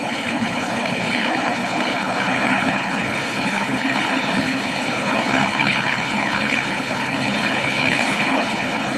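A helicopter running on the ground after an emergency landing, its engine and rotor making a steady drone.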